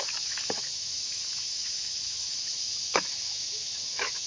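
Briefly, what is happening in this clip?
Steady high-pitched insect chorus, with scattered scrapes and taps of a trowel and gloved hands working dry soil.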